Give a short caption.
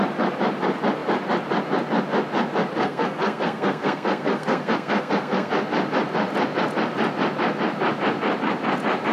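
B1 class 4-6-0 steam locomotive's two-cylinder exhaust beating in a steady, rapid, even rhythm as it works a train of five Mk1 carriages, growing gradually louder as it approaches.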